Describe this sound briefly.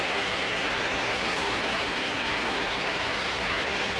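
Steady outdoor hiss, a rustling noise like wind or water.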